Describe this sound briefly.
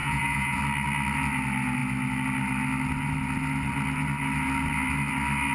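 Tricopter's electric motors and propellers whining steadily, heard through the onboard camera, the pitch sagging and recovering slightly with throttle changes.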